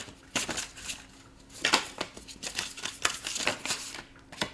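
A deck of oracle cards being shuffled by hand: a run of short papery slaps and rustles at uneven intervals.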